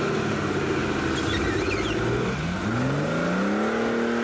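Off-road 4x4 competition vehicle's engine revving, its pitch sagging and then climbing about three seconds in, held high and easing off near the end.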